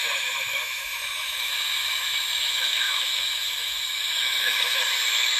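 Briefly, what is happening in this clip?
Steady shortwave static hiss from a homemade FU-25 vacuum-tube shortwave radio, playing through its small 8-ohm speaker.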